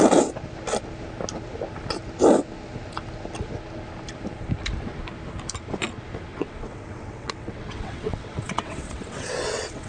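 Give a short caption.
Close-up eating sounds: a man slurping ramen noodles and chewing.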